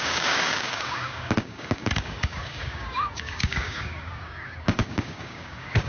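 Aerial firework shells bursting: a run of sharp bangs at irregular intervals, with a burst of crackling hiss about half a second in.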